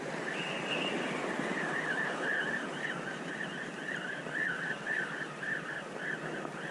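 Spinning reel being cranked to retrieve a lure, its gears giving a wavering whir that pulses about three times a second, over a steady rush of wind and sea.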